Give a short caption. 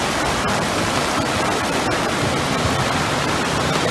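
River in flood rushing steadily, fast-running floodwater making a dense even noise.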